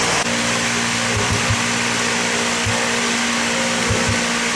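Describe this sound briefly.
Small single-cylinder motorbike engine idling steadily, with a few light clicks and knocks over it.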